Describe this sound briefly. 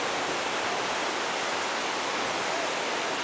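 Swollen river in flood rushing over rocks and small falls: a steady roar of water.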